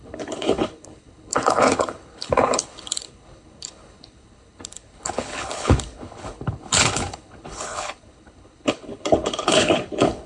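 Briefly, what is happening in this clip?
Plastic pens and pencils being handled close up: irregular clicks and clacks as they knock together and against the table, along with rustling of the cloth pencil case. The sounds come in bursts with short silent gaps between.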